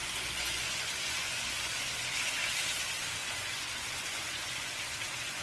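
Minced shallots and garlic sizzling steadily in hot oil and fish sauce in a nonstick frying pan.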